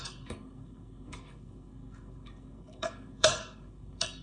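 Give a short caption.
Scattered light clicks and clinks of a metal fork against a pineapple can and metal muffin pans as pineapple rings are lifted out and set into the cups, at irregular spacing.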